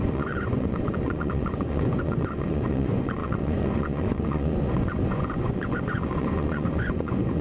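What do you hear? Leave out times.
Motorcycle on the move heard from an on-board camera: a steady, loud rumble of wind on the microphone with the engine running underneath, no change in pace.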